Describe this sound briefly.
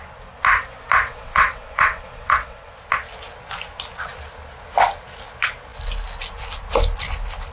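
Utensils knocking against a glass mixing bowl.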